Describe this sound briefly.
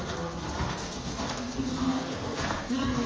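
Hoofbeats of a ridden grey pony on the sand footing of an indoor riding arena, a steady run of dull strikes, with a voice talking over them.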